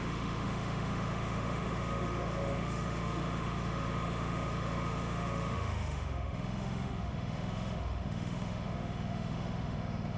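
DuroMax XP16000iH inverter generator running on propane at high speed with no load. About five and a half seconds in its low-idle mode is switched on, the engine speed drops in a falling glide, and it then runs slower and a little unevenly.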